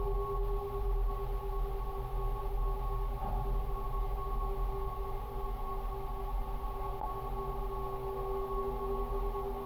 Kuktiškės, Lithuania. abandoned gas station
Abandoned gas station. Geophone on pillar holding the roof
Utenos apskritis, Lietuva, 9 October 2021